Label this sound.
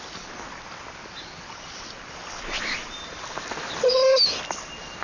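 animal call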